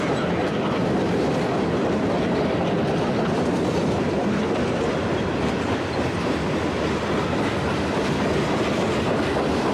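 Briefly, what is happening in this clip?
Freight train cars rolling past close by: a loud, steady rumble of steel wheels on the rails with clickety-clack over the rail joints.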